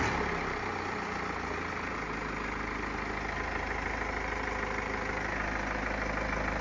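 BMW TwinPower Turbo engine just after starting, running slightly unsettled for the first second or two, then settling into a steady idle.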